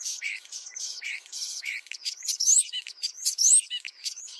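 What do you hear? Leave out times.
Starlings singing in a dense, fast chatter of chirps, clicks and whistles.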